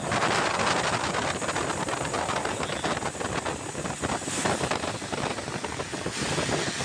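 Steady, loud mechanical rumble of running machinery or an engine, with wind buffeting the microphone.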